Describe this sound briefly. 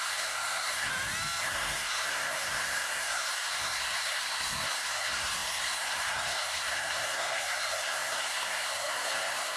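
Einhell GE-LC 36/35 LI 36-volt cordless chainsaw cutting through a thick log.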